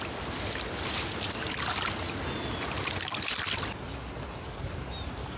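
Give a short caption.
Water splashing and dripping as a fish is worked out of a cast net by someone wading in a river.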